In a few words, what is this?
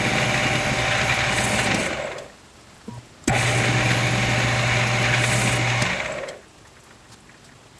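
lathe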